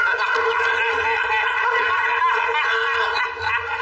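A group of men laughing at once, a continuous loud burst of overlapping laughter.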